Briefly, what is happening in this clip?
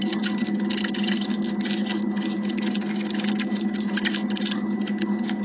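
Cotton swab rubbing and scratching around the plastic buttons of a vintage clock radio, in short faint scratchy spells, over a steady low hum.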